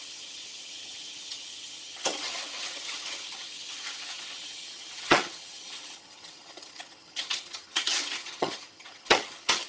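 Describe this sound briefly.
Water running from a kitchen tap into a 22-quart stockpot, a steady hiss as the pot fills.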